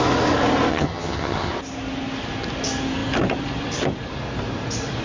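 Mercedes-Benz E63 AMG sedan doors: the front door shuts with a solid thud about half a second in, then the rear door's handle and latch give two sharp clacks as the rear door is pulled open.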